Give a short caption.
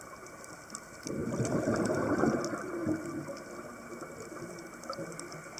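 Scuba diver breathing underwater through a regulator.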